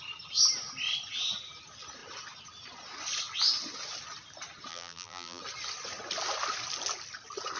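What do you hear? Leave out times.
Water sloshing and splashing irregularly as a person wades through a shallow pond.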